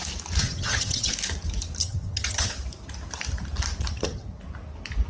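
Foil snack bag crinkling and plastic clicking as a plastic bag-sealing clip is slid over the bag's folded top, with one sharp click about two seconds in. The handling noise thins to a few faint clicks in the last second or so.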